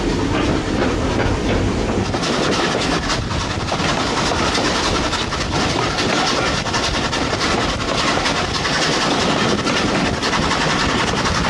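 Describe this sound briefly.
Steam-hauled train running, heard from one of its carriages: a steady rumble with rail clatter.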